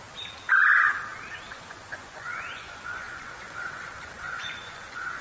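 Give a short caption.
Red-bellied woodpecker calling.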